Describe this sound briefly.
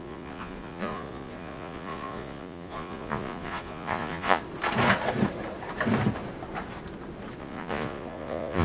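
Thin bamboo strips of a plaited winnowing basket clicking and crackling irregularly as they are bent and tucked in by hand.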